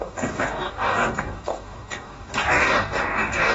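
A man breathing hard through repeated push-ups: several noisy, breathy exhales, the loudest and longest just under three seconds in.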